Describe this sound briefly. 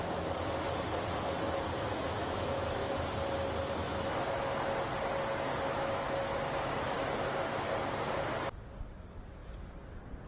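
Steady shipboard machinery noise on a frigate's deck: a constant whine over a rushing hum.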